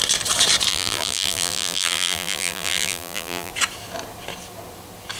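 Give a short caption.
Thin printed card rustling and creasing as a tiny paper box is folded by hand.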